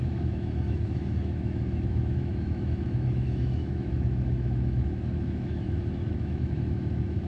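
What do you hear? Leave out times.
Freight train cars rolling past in a steady low rumble, heard from inside a car's cabin.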